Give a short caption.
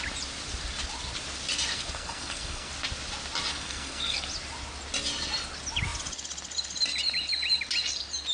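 Oil sizzling in a large black wok, with scattered clicks and scrapes of a metal slotted ladle stirring it. Birds chirp over it.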